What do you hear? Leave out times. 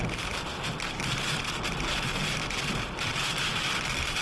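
Steady rain on a moving car, heard from inside the cabin, mixed with the hiss of tyres on a wet highway and road noise.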